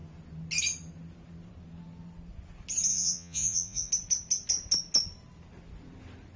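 Lovebird calling: one sharp, shrill call, then about two seconds later a rapid run of about ten shrill calls that grow shorter and quicker toward the end.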